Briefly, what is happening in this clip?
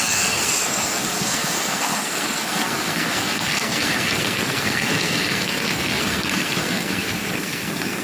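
H0-scale model NSB Di 3 diesel locomotive running past with a train of container wagons.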